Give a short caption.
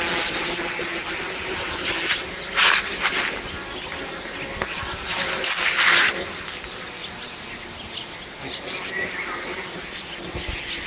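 Bees buzzing faintly as they forage on flowering anise hyssop, a steady low hum. Several brief, louder high-pitched bursts break in now and then.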